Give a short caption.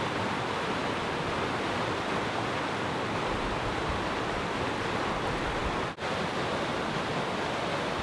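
Steady rushing of a rocky mountain stream running over riffles and small rapids.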